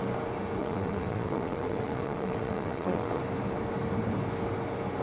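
Seibu 3000 series electric train standing at the platform, its onboard equipment humming steadily with one constant tone. A single sharp click about two and a half seconds in.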